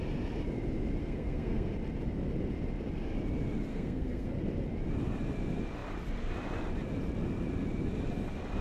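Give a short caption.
Airflow buffeting the camera microphone in flight on a paraglider: a loud, steady low rumble of wind noise, with a faint wavering high whistle that comes and goes.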